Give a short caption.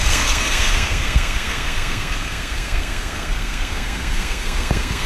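Surf washing and foaming over a shallow rock reef, with wind buffeting the microphone.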